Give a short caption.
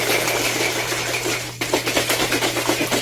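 G Fuel drink sloshing in a plastic shaker cup that is being shaken hard to mix the powder into the liquid.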